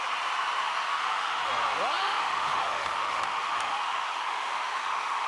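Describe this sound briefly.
Studio audience applauding and cheering steadily, with whoops and shouts over the clapping.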